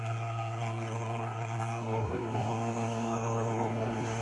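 Pulse-jet thermal fogging machine running steadily: a loud, even drone with a low fixed pitch as it discharges insecticide fog.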